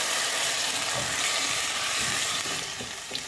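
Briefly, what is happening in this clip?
Diced potatoes in tomato sauce sizzling in a hot pot with freshly added water, while a spatula stirs through them with a few soft knocks.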